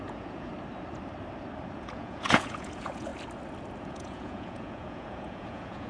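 A sudden sharp splash about two and a half seconds in as the fishing rod is jerked up to strike a fish, followed by a few smaller splashes, over a steady background hiss.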